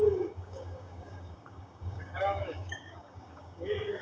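Short vocal calls from badminton players during play, three brief shouts spread across the moment, in a large echoing indoor hall.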